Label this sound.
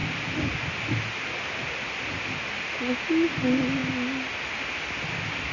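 voice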